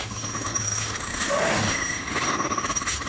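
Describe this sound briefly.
A horse sniffing at a toy RC truck, blowing air through its nostrils.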